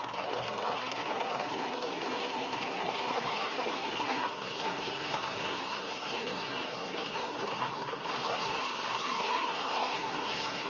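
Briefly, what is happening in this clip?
Small petrol engine running a grass chopper (forage cutter) steadily while long grass stalks are fed into it, with repeated bursts of cutting noise from the blades. The engine note shifts a few times as the load changes.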